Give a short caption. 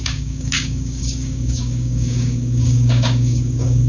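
Steady low hum of room background noise.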